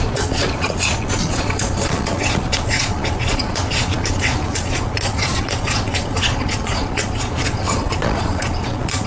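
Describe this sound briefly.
Close-up crunching and chewing of a sugar-coated, deep-fried Korean corn dog: many sharp, irregular crisp clicks as the fried batter and sugar crust break between the teeth.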